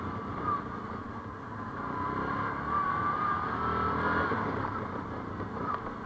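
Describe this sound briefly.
ATV engine running while riding.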